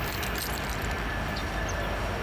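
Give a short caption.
Freight train cars rolling past: a steady noise of steel wheels on rail, with a few faint clicks.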